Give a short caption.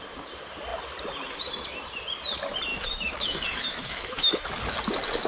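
Birds chirping over a shallow creek's running water.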